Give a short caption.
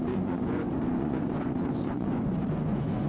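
Moto Guzzi V35's air-cooled V-twin engine running under way on a climb, heard from the rider's position with wind rush.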